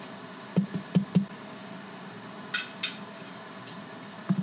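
Metal utensil clinking and knocking against a tray and the rim of an electric hot pot grill as raw shrimp are moved onto it. There is a cluster of sharp knocks about a second in, two short hisses in the middle and more knocks near the end, over the steady bubbling of the boiling hot pot broth.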